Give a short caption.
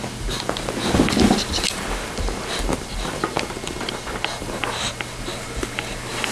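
Handling noise of a handheld camcorder: scattered light clicks and taps over a steady low hum.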